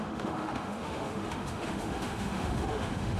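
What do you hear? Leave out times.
A horse's hooves splashing through shallow water at a canter, a continuous spatter of many small irregular splashes.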